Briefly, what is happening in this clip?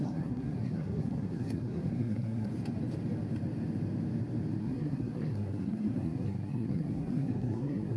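Steady, loud cabin noise inside an airliner on its descent to landing: engines and air rushing past the fuselage, heard from a window seat, with faint voices of passengers underneath.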